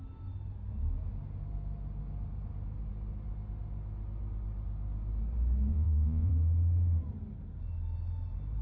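SDLG wheel loader's diesel engine running under load as the machine drives up with a full bucket of sand and lifts it over a dump truck. The engine revs up and is loudest for about a second and a half a little past halfway, then drops back to a steady run.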